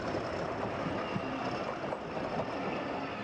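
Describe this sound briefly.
Class 37 diesel locomotive, with its English Electric V12 engine running under power, approaching with a train of coaches.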